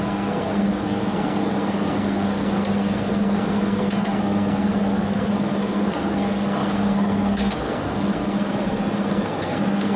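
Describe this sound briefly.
TIG welding arc running: a steady low hum with a few short gaps, and scattered sharp clicks and crackles.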